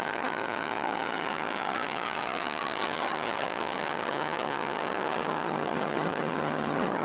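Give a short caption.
Jet formation flypast: an RAF Airbus A330 Voyager with nine BAE Hawk T1 jets, a loud engine roar with a steady whine that drops in pitch as the formation passes overhead.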